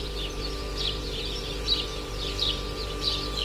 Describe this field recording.
On the center of the small village called Duesme, this is the rural ambiance of a Burgundy small village. In first, the milking parlor with cows, rain is coming (a little storm), sparrows stop singing a little time, but not long !